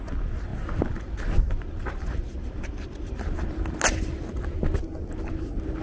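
Footsteps on a dirt and gravel lane, with scattered small clicks and one sharp, loud click a little past three and a half seconds in, over a faint steady hum.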